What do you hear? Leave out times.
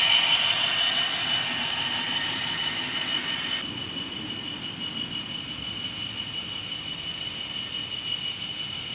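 OO gauge model diesel locomotive's motor and gears whining at a steady high pitch, with the wagons' wheels rolling on the rails. It grows louder as the train runs close by.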